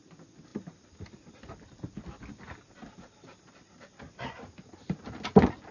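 A raccoon and a pit bull scuffling at play on a wooden deck: light patter and scratching of claws and paws on the boards, with a cluster of louder thumps and scuffles near the end.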